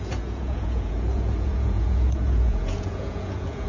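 A deep low rumble that builds, is loudest two to three seconds in, then dies away.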